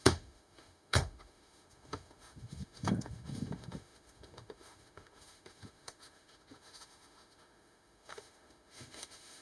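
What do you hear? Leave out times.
Sharp plastic clicks and knocks from a van's center-console trim being handled and pressed into place.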